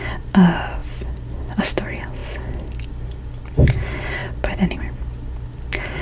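Soft-spoken, whisper-like voice saying a word or two close to the microphone, then a few faint short clicks and noises over a low steady hum.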